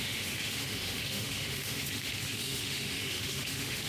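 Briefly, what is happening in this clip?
Chicken nuggets and breaded chicken strips shallow-frying in olive oil in a nonstick pan, giving a steady crackling sizzle over a low hum.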